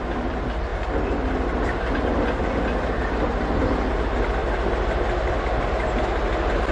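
Class 20 diesel shunting locomotive's English Electric engine running as it rolls slowly past on its own, a steady low rumble that builds a little, with light wheel clatter over the track.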